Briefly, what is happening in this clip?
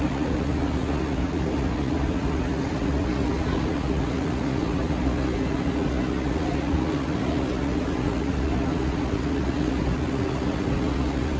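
Kawasaki–CSR Sifang C151A metro train standing at the platform, humming steadily with one constant low tone over an even rush of air-conditioning and equipment noise.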